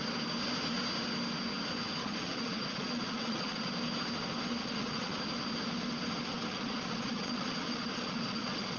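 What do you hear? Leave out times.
Aérospatiale SA341G Gazelle helicopter's Turboméca Astazou IIIA turboshaft running steadily on the ground with the rotor turning: a constant rushing roar with a steady high-pitched whine over it.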